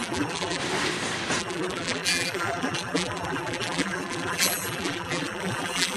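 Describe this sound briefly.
A long freight train of coal hopper cars rolling past, its wheels clicking steadily over the rail joints.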